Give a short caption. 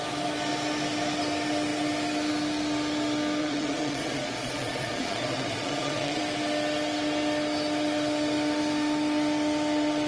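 CNC router spindle running steadily with a constant whine as its bit carves a relief pattern into a mahogany panel, the level rising and falling a little as the cutter moves through the wood.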